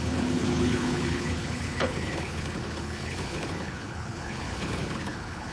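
A towing vehicle's engine running steadily as it takes up the strain on a tow rope tied to a dead car. There is a sharp snap about one and a half seconds in, then a faint creaking squeal that rises and falls several times as the rope and car creak under tension.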